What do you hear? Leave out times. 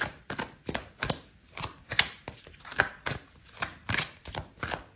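A deck of oracle cards being shuffled by hand.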